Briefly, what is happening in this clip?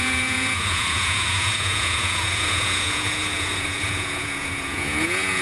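Racing quad bike's engine heard from on board at race pace.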